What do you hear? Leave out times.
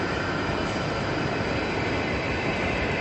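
Model railway train running on a layout.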